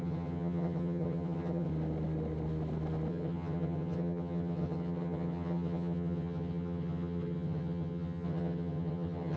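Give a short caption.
A poling skiff's outboard motor running steadily at cruising speed: a constant engine drone at an even pitch.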